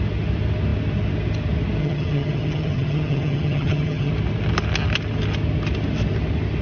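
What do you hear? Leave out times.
Steady low hum of a car idling, heard from inside the cabin.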